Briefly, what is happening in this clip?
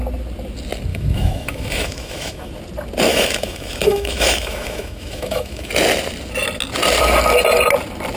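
Footsteps crunching and rustling through deep dry fallen leaves, with scattered sharp knocks.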